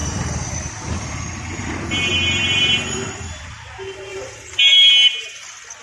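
A vehicle passing on the road, its engine rumbling low, sounds its horn twice: a honk of about a second just before the middle, then a shorter, much louder honk about four and a half seconds in.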